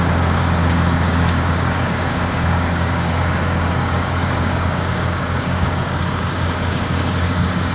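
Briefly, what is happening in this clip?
Deutz Agrotron TTV620 tractor's six-cylinder diesel engine running steadily under load, pulling a Göweil G1-F125 round baler-wrapper that is working. The engine hum is steady.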